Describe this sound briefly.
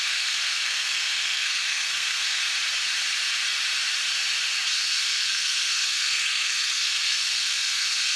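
Gas burner of a Devil-Forge melting furnace running at full flame with a loud, steady hiss while copper melts in the crucible.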